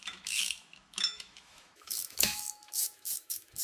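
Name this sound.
ratchet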